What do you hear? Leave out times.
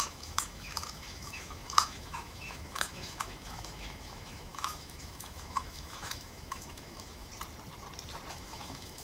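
Puppies chewing raw chicken pieces with bone and cartilage: faint, irregular crunches and clicks.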